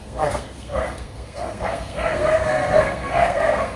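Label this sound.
dog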